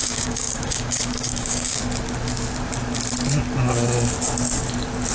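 Small clear plastic bag of model airplane parts rustling and crinkling as it is turned over in the hands, in light scattered bursts, busiest in the first two seconds.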